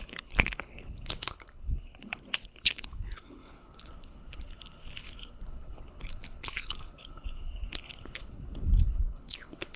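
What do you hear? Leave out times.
Close-miked wet mouth sounds of licking and mouthing a binaural microphone's silicone ear: irregular smacks and clicks, with a few low thumps where the ear is bumped.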